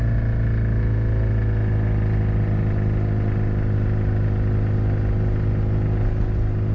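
Ligier JS50 Sport Pack microcar's engine pulling at full throttle from a standing start towards 50 km/h. Its pitch rises briefly at the start, then holds steady while the car gathers speed.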